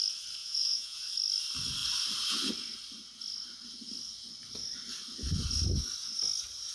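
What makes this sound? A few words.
cattle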